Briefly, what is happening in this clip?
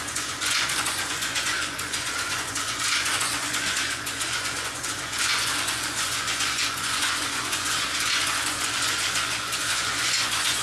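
Tyco HO slot cars running laps on a plastic track, their small motors and rail pickups making a steady high hiss.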